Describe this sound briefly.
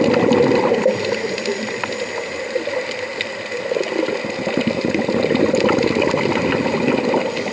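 Scuba regulator exhaust bubbles heard underwater.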